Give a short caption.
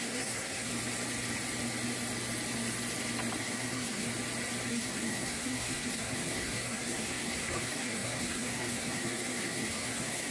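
Water splashing and churning steadily in a tilapia tank, stirred by the circulation and aeration, with a steady low hum running under it.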